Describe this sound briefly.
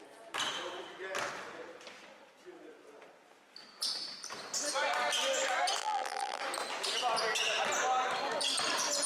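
A basketball bouncing on a hardwood gym floor during play.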